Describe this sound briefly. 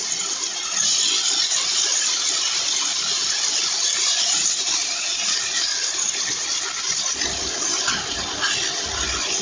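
Strips of ham sizzling in hot oil in a nonstick wok.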